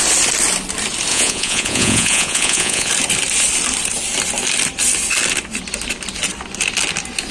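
Plastic courier mailer bag crinkling and rustling irregularly as hands squeeze, crumple and turn it over.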